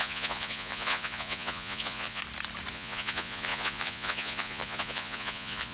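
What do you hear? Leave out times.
Rain pattering on a Kelty camping tarp, heard close from underneath.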